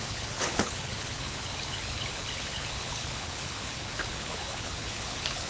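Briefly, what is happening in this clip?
Steady outdoor wind and water noise over a flooded backwater.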